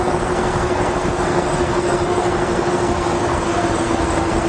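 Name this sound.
RC plane motor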